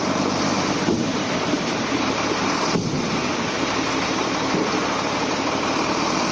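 Sinotruk heavy truck's diesel engine running steadily, a dense, even mechanical noise with a low engine hum underneath.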